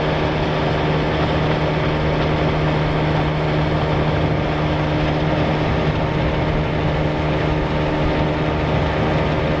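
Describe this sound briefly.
Fishing boat's motor running steadily while under way, a loud low hum over the rush of water and wind.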